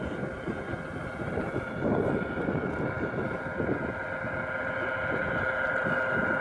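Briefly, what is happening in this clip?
Large-scale (G-scale) model diesel locomotive running along garden-railway track towards the microphone, giving a steady mechanical hum that grows louder as it approaches.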